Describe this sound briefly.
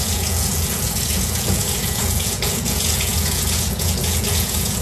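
Kitchen sink faucet running steadily as hands are washed under it, with a few faint knocks.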